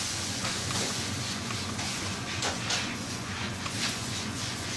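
Water sizzling off a hot flat-top dosa griddle, the hiss dying away as a cloth is wiped across the surface in repeated short strokes. The water is sprinkled on to test whether the griddle is hot enough. A steady low hum runs underneath.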